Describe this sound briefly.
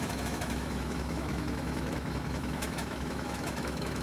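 An engine running steadily at idle, a continuous low rumble with a fast even beat and a steady hum.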